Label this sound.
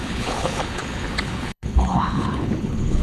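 child voice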